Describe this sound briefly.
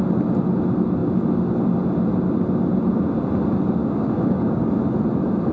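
Steady cabin drone of an Airbus A320-214 in flight, from its CFM56 turbofan engines and the airflow, heard inside the cabin from a window seat over the wing. A low hum stands out in the unchanging noise.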